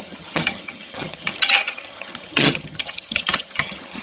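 Irregular short clicks and knocks, about nine in all, the loudest about two and a half seconds in.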